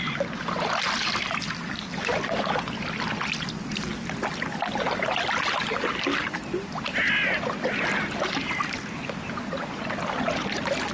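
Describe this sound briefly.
Canoe being paddled.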